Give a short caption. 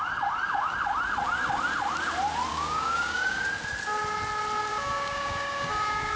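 Police patrol car siren on an emergency run.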